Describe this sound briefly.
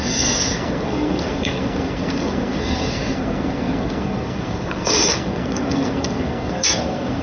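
Mouth noises of eating rice vermicelli noodles: chewing.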